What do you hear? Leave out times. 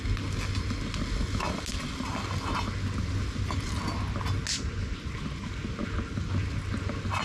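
Open wood campfire crackling with scattered sharp pops, over a steady low hiss and bubbling from the pans cooking on it: mushrooms frying in oil and rice water at the boil.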